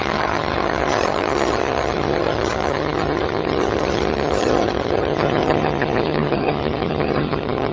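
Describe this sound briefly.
An engine running steadily at an even pitch.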